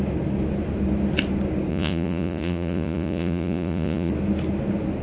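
Eating sounds from a shared plate of bacon and eggs: a galah's beak picking at the food and a person chewing. Faint clicks and crunches come a handful of times over a steady low hum.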